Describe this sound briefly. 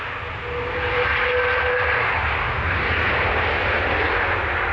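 Jet2 Airbus A330's twin jet engines running as the airliner rolls along the runway.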